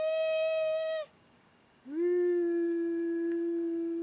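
Voices holding two long sung notes. A high drawn-out 'bye' stops about a second in, and after a short pause a lower note is held steady to the end.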